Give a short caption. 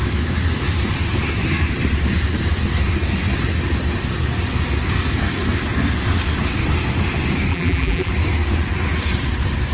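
Freight train tank cars rolling past, with a dense, steady rumble of steel wheels on the rails.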